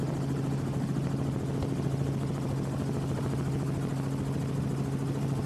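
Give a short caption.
Helicopter engine and rotor noise as heard from on board: a loud, steady, dense drone.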